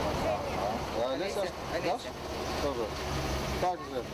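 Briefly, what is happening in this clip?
GAZelle light truck's engine idling steadily, with children's and adults' voices talking over it.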